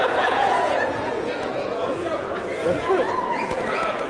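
Several people talking at once in a large hall: overlapping, indistinct chatter with no single clear voice.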